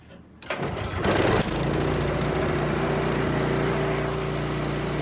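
Toro 621 QZR single-stage snow blower engine started about half a second in. It catches at once with a brief louder burst, then runs steadily.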